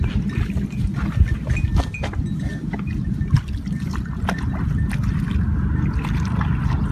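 Muddy water trickling and splashing as it is scooped up and poured out with a small plastic bucket, with scattered splashes.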